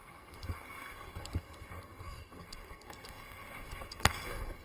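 Snowboard sliding through powder snow with a steady hiss, wind rumbling on the camera's microphone. A few low thumps and one sharp click near the end, which is the loudest sound.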